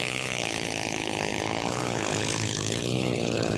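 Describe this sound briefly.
Motorcycle and tractor engines running and revving.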